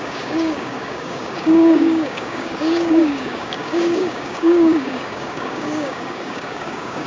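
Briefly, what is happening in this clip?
A bird's low hooting calls: about eight short hoots at uneven intervals, some in quick pairs, over a steady hiss.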